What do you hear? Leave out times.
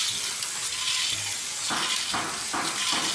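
Vertical sachet packing machine with a volumetric cup doser running, making a steady run of mechanical clacks and clinks.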